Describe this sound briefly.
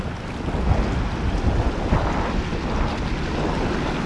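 Wind buffeting the microphone over the rush of river water.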